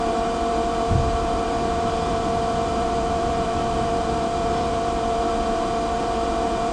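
Steady electrical hum with two steady tones over a faint hiss from an Ameritherm Nova 1 kW induction heating power supply running and heating a Kovar assembly in its copper coil, with a faint low thump about a second in.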